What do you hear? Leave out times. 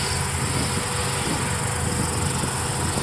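Palesse GS12 combine harvester working a wheat field, its engine and threshing machinery a steady low drone.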